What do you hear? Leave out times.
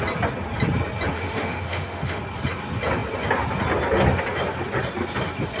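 Heavy diesel engines running steadily: a loaded dump truck driving off over rocky ground with a Doosan DX340LCV excavator working behind it. Scattered clatter and rattles run through the engine sound.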